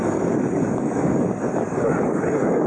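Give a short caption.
Steady jet turbine whine over a rumble from a Boeing 747-8 freighter moving on the ramp, overlaid with heavy wind buffeting on the microphone.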